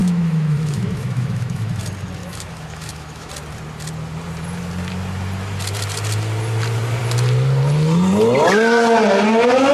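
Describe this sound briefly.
Straight-piped V10 of a Porsche Carrera GT running on the street at low revs, its pitch falling and rising as the car drives past and turns.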